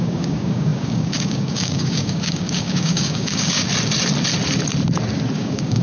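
Footsteps crunching and rustling through dry grass and bark mulch, a run of short crackles starting about a second in, with one soft thump about four and a half seconds in.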